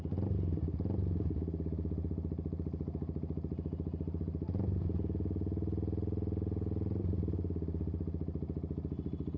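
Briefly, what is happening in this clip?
Yamaha MT-15's 155 cc single-cylinder engine idling through an Akrapovič-branded matte black slip-on muffler, swelling briefly a few times as the throttle is blipped.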